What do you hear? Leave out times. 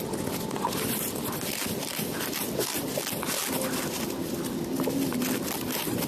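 Weeds being pulled by hand from a garden bed: faint rustling.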